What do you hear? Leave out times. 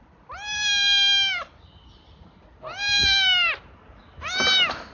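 Young kitten meowing over and over.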